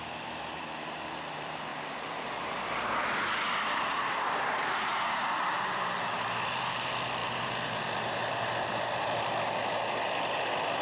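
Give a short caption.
Military vehicle convoy driving past.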